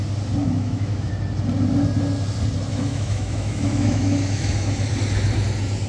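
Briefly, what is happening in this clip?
Small drum concrete mixer running: a steady, loud motor hum with a repeating churning pulse as the drum turns.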